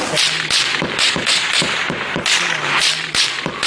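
Metal cartridges on an ammunition belt clicking and clinking as it is handled: a run of sharp, irregular clicks, several a second, some in quick pairs.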